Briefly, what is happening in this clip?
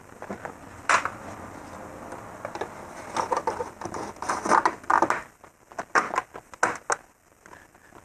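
Plastic clips of a BMW kidney grille snapping into the bumper as the grille is pressed into place.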